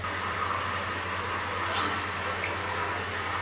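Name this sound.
electrical hum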